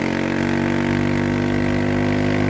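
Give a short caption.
GY6 150cc scooter's single-cylinder four-stroke engine under way.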